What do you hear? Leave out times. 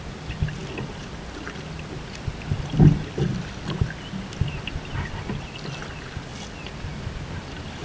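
Sea kayak being paddled on calm water: paddle blades dipping and water washing along the hull, with irregular low knocks on the hull now and then.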